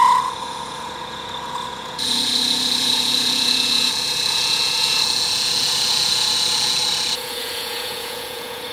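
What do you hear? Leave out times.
Schulte Midi Pro wood lathe running with a steady motor whine while a turning tool cuts the spinning wooden workpiece, the cutting coming in short spells. The sound changes abruptly several times.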